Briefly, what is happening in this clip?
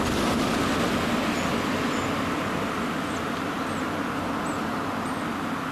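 A car drives over the level crossing and past.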